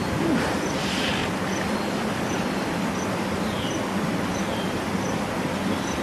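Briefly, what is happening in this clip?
Outdoor ambience.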